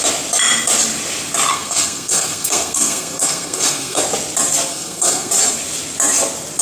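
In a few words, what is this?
stirring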